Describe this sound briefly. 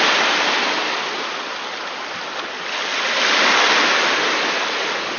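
Sea waves breaking on a pebble shore.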